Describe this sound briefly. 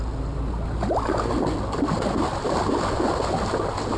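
A hooked brown trout thrashing and splashing at the surface of a shallow creek right at the wading angler's legs, over the steady rush of the stream.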